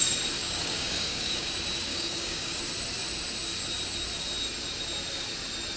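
Steady aluminium extrusion factory machinery noise: a dense rumble and hiss with thin, steady high-pitched whines over it.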